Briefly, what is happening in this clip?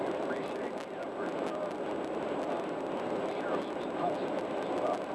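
Steady road and tyre noise of a car travelling at freeway speed.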